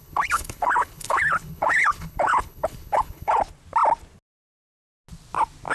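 Guinea pig squeaking: a quick run of about nine short squeaks, each rising and falling in pitch, then a pause and two more squeaks.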